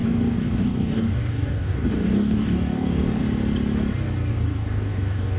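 Polaris RZR side-by-side's engine running along a trail: it eases off about a second in, revs back up a moment later, then settles to a lower steady pitch about three and a half seconds in.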